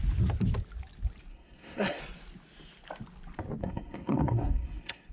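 Scattered knocks, clicks and low thumps from moving about in a fishing kayak, as gear and hands bump against the hull.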